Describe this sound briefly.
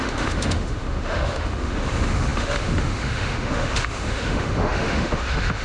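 Mountain bike descending a dirt singletrack: wind buffeting the camera microphone over tyres rolling on dirt, with frequent knocks and rattles from the bike over bumps.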